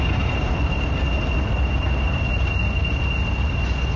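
Heritage diesel locomotive idling: a steady low rumble with a thin, steady high-pitched whine over it.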